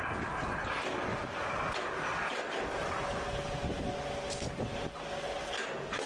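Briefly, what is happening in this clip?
A pine log being lowered by a crane sling onto a band sawmill's steel bed: steady mechanical noise with a string of sharp knocks and clanks as wood and steel meet.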